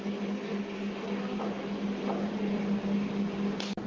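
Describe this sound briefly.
A steady machine hum at one low pitch, with a few sharp clicks and knocks scattered through it.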